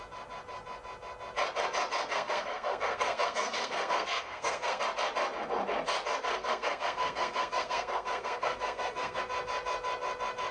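Spirit box, a radio rapidly sweeping through stations, giving a rasping pulse of static several times a second with a steady tone underneath; it gets louder about one and a half seconds in.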